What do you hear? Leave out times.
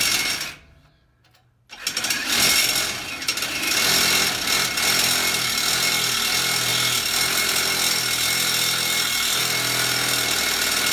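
Reciprocating saw cutting through a galvanized square-steel boat-trailer tongue, running steadily.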